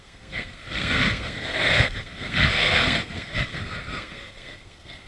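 Powder snow crunching and a snowboard jacket rustling close to the camera microphone as a snowboarder struggles, stuck shoulder-deep in fresh snow, in uneven swells with a few dull thuds.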